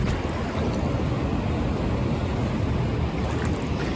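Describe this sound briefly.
Wind rumbling on the microphone over the steady wash of distant ocean surf, with a few faint ticks.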